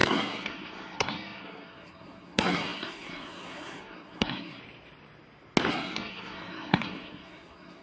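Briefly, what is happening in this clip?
Red Rhino 'Pirate's Code' 500-gram consumer firework cake firing shot after shot.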